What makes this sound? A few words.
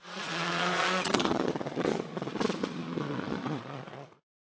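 drone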